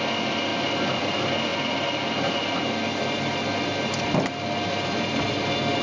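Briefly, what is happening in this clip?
Metal lathe running steadily with a workpiece spinning in the chuck.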